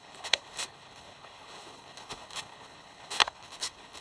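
Sharp clicks of a computer pointer button: one about half a second in, a quick double click about three and a half seconds in, and a faint click near the end, over faint background hiss.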